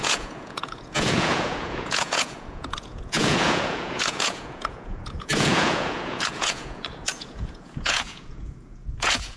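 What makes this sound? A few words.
shotgun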